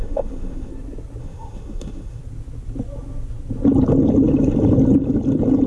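Muffled underwater rumble and gurgling, as heard through a GoPro's waterproof housing in a river, growing louder for the last couple of seconds.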